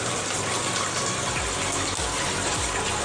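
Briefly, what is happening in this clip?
Steady rush and splash of water churned by the aquarium's circulation pump and aeration.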